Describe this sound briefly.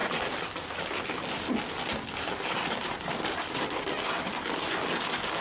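A litter of 11-day-old miniature Australian Shepherd puppies nursing: a dense run of wet suckling and smacking clicks and rustling on the whelping pad, with occasional puppy squeaks and the mother licking a pup.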